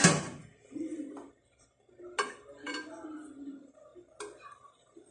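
A ceramic plate and cutlery being handled: a clatter at the start, then two sharp clinks about two and a half and four and a half seconds in.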